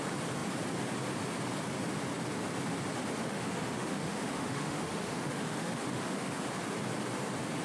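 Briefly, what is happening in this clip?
Steady rush of falling water, like a waterfall or cascading stream, with no wave rhythm.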